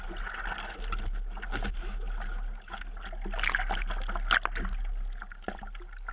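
A surfer's hands paddling through seawater, with water splashing and washing over the surfboard right at the microphone, over a steady low rumble. A couple of sharper splashes come a little past the middle.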